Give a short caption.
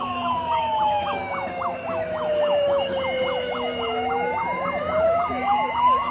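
Sirens: one wails in long cycles.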